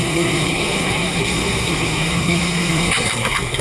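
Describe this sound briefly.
Motorboat engine running under load while towing a skier.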